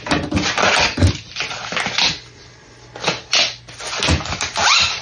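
Handling noise on a wooden tabletop: scattered rustles and a few light knocks as small items and a zippered fabric pencil pouch are moved and picked up.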